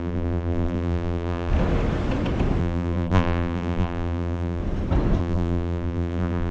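High-reach demolition excavator running while its boom-mounted jaws grip and tug at a section of a concrete tower block that is not yet coming away. The machine and site give a steady rumble, with a sharp crack about three seconds in and a smaller knock near the end.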